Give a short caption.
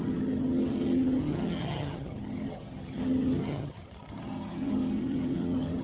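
Sherco enduro dirt bike engine revved up and down again and again, the throttle worked in short bursts as the bike claws up a steep rocky slope, with light clatter from the bike and stones.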